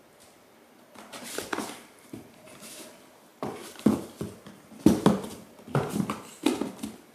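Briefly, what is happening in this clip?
Two cats scuffling on a cardboard box.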